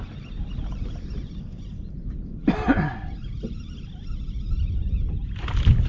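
A person coughs once, about three seconds in, over a steady low rumble. A short rushing noise follows near the end.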